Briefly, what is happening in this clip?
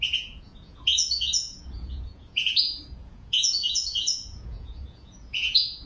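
European goldfinch singing: short bursts of rapid, high twittering notes with brief pauses between them.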